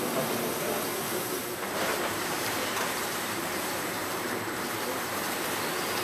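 Rosenthal Trivision Trimmer running, with a steady, even machine noise as the printed web feeds through its rollers and slitters. A faint high whine comes in about two-thirds of the way through.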